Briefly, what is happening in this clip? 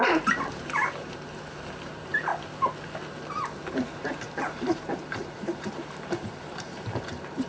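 Two-week-old Siberian husky puppies whimpering and squeaking in short scattered bursts as they beg at their nursing mother.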